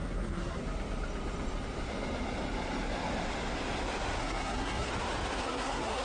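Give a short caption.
Mixed freight train hauled by a DB Class 189 electric locomotive passing at speed.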